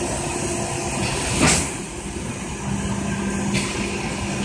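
Inline plastic thermoforming machine running, with a steady mechanical hum and a short, loud burst of hiss about one and a half seconds in.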